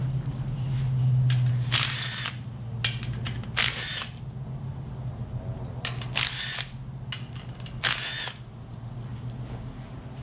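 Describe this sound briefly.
Transmission parts being handled on a steel workbench.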